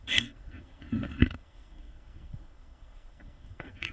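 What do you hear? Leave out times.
Airsoft rifle firing single shots in three groups.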